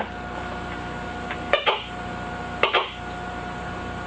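A Syncrometer's loudspeaker giving three short pops, about a second apart, as the probe touches the test plate, over a faint steady hum. The pops mean current is flowing through the circuit, so the unit is working.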